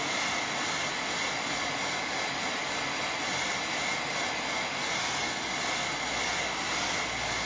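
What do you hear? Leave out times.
Hand-held hair dryer running on high, blowing on a wet watercolour painting to dry the paint: a steady rush of air with a constant high whine.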